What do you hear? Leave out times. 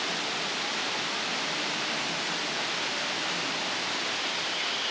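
Steady rush of a fast-flowing river, an even hiss of water with no break.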